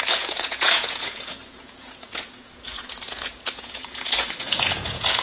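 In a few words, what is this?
card pack wrapper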